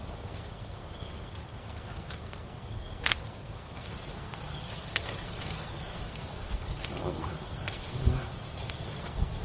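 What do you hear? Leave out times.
Wind rumbling on the microphone, with scattered rustles, snaps and a few thumps from cassava stalks being handled.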